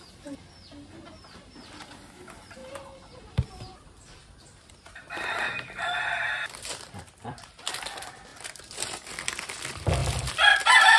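Rooster crowing twice, the second crow the louder, with plastic candy packets rustling between the crows.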